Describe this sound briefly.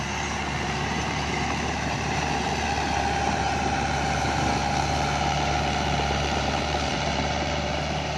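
Doosan DX55 mini excavator's diesel engine running steadily as the machine works the fill.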